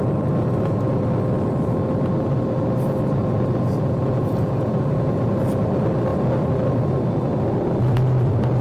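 Jet airliner landing, heard from inside the cabin: loud, steady engine and air noise with a steady whine. A low rumble grows louder about seven and a half seconds in.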